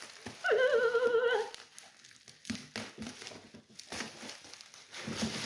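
Bubble wrap and plastic packaging crinkling and crackling as it is pulled apart and handled with scissors, in scattered irregular rustles. About half a second in there is a short, high, wavering voice-like note.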